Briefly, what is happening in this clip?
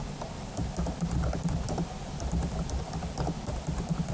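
Typing on a computer keyboard: a quick, irregular run of faint key clicks, over a steady low hum.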